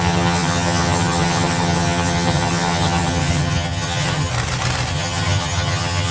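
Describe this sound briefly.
Cammed 4.8-litre LS V8 in a Chevy S-10, running through open zoomie headers, fires up and holds a high idle.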